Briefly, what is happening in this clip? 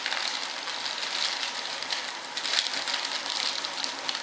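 Plastic vacuum-bagging film crinkling and crackling as it is pressed and worked by hand into the mold corners.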